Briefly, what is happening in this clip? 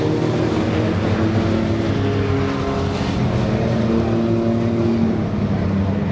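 A pack of compact pickup trucks racing on a short oval track, several engines running at once at different pitches that rise and fall as the trucks pass.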